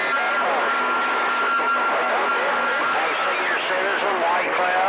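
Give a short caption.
CB radio receiver on channel 28 (27.285 MHz) picking up long-distance skip: distant voices, garbled and unintelligible in a steady hiss of static, with steady whistling tones that come and go over them.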